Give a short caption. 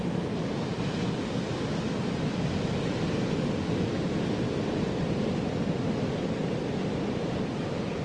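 Sea surf breaking and washing over a flat rock platform and boulders: a steady rushing wash of waves.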